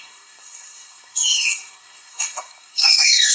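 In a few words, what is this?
tapir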